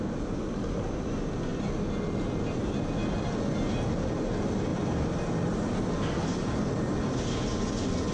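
Bobsled roller coaster train climbing its chain lift hill: a steady, loud rumbling clatter of the lift chain and the cars, with a few sharper clanks near the end.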